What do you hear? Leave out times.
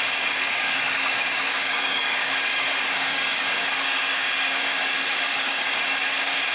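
Handheld electric mixer running at a steady speed, its beater whisking milk in a small steel cup: an even motor whine that does not change.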